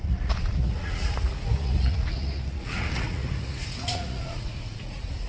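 Footsteps on grass and dirt as someone walks with the camera, over a low rumble on the microphone that is louder in the first half and fades toward the end.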